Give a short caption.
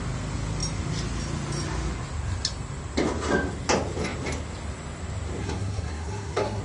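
Sheet metal knocking and clanking as a patch panel is handled and held up into a car's rusted wheel arch.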